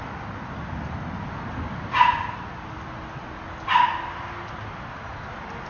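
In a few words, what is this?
dog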